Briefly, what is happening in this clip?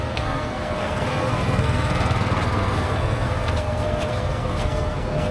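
City street traffic.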